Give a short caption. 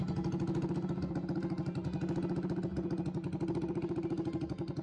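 Modified Yamaha Aerox scooter's engine idling steadily through an aftermarket multi-tip exhaust, loud and evenly pulsing with no revving.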